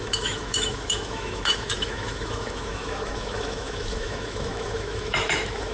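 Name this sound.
spoon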